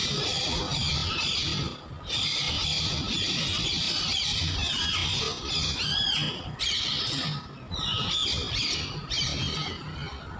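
Small birds chirping in repeated bursts of high twittering calls.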